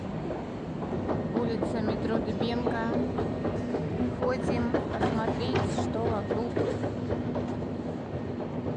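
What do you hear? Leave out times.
Metro station sound.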